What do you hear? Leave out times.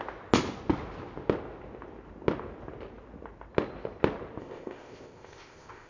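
Fireworks and firecrackers going off: a string of sharp bangs at irregular intervals, each trailing off in an echo.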